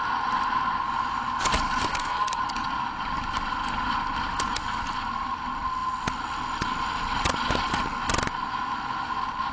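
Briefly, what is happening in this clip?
Racing buggy engine heard from on board, running hard at a steady pitch over a dirt track. Sharp knocks and clatters from the bumps come through here and there.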